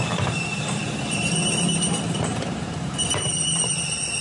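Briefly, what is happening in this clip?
A few sharp metal clinks as a truck drive shaft's universal joint and yoke are handled and set down, over a steady high-pitched whine that stops and restarts several times and a low rumble.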